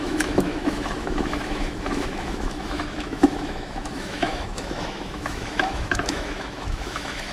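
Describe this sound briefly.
Mountain bike rolling along a forest trail: steady rolling noise with scattered clicks and rattles as the bike goes over bumps.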